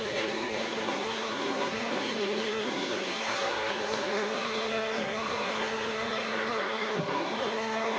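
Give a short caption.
Combination jointer–thickness planer running steadily with a pitched motor and cutterhead whine as a wooden board is planed.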